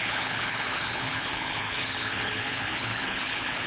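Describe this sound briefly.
Cordless drill spinning a wire wheel brush against a wheel hub, scrubbing rust off the rotor mating surface with a steady, hissing whir.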